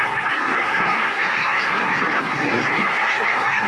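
A large flock of migrating geese calling together as it takes off and flies over: a dense, steady chorus of many overlapping honks.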